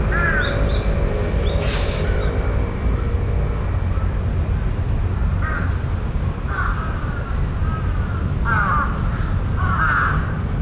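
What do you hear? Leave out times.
Crows cawing repeatedly.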